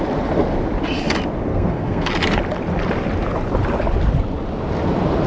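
Wind on the microphone and sea water washing around a small fishing boat, an even rumbling hiss with two brief louder hisses about one and two and a half seconds in.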